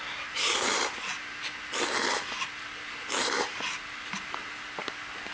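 A person slurping instant buckwheat soba noodles from a cup: three loud slurps, about a second and a half apart, followed by faint small clicks.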